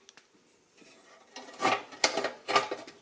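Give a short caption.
Power drill boring out a rivet in a toy truck's pressed-steel frame.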